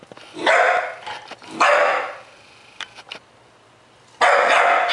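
Bull terrier puppy barking three times, each bark about half a second long, wanting to be let out.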